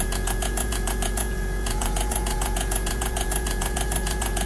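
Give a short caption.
Mazdaspeed3 2.3 DISI direct-injection fuel injectors firing on a spray-pattern test bench: a loud, steady, high-pitched buzz broken by two short pauses.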